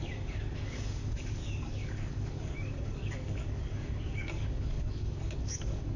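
Small birds chirping in the background over a steady low hum, with a couple of sharp metallic clicks about five seconds in as a puller is threaded into a motorcycle's magneto flywheel.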